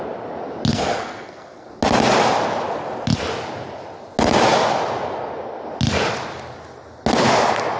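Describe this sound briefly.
Consumer aerial fireworks firing shot after shot.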